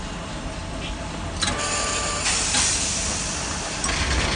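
Hankai Tramway streetcar running along street track, heard from inside the car as a steady low rumble of wheels and motor. A brief high tone sounds about two seconds in, and the rumble grows louder near the end.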